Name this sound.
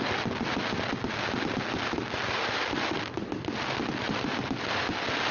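firework cake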